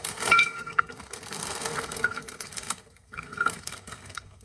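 Frozen tater tots poured into an empty slow-cooker crock, a dense rattle of many small hard hits against the insert, breaking off briefly about three seconds in and then starting again.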